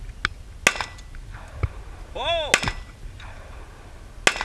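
Three handgun shots, each a single sharp crack, spaced about two seconds apart, with a fainter crack shortly before the first.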